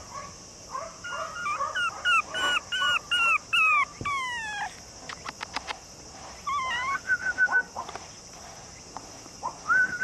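Long-coat Chihuahua puppy, about seven weeks old, whining and crying: a run of short high cries that bend downward in pitch, then a few held, higher whines near the end. It is the crying of a lonely puppy, which the breeder takes for missing its mother and wanting attention.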